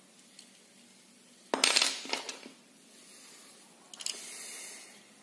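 A brief burst of metallic clatter with a few quick clinks about two seconds in, from small metal parts knocking as an air-rifle pellet magazine is handled while its bolt is refitted. A short, softer scrape follows about two seconds later.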